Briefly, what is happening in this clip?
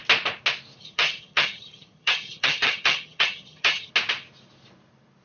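Chalk writing on a blackboard.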